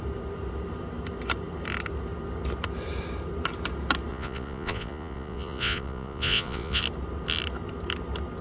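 Spanner clicking and scraping on the air-bleed screw of a Volvo Penta MD11C diesel's fuel filter as it is worked loose: a scatter of sharp metallic clicks and a few short noisy bursts over a steady low hum.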